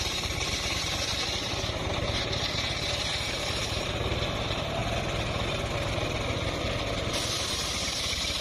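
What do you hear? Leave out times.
Homemade engine-driven circular sawmill running steadily while its spinning blade rips a mahogany log lengthwise into planks. The engine gives a constant low rumble, and the high-pitched cutting noise strengthens and eases several times as the log is pushed through.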